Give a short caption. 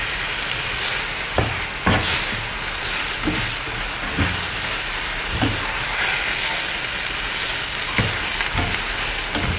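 Kangkong (water spinach) and cubed squash sizzling in a stainless steel skillet as they are tossed with a slotted spatula.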